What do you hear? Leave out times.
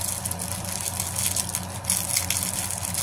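Plastic packaging crinkling and rustling as a clear plastic bag and a poly mailer are handled and pulled open, over a steady low hum.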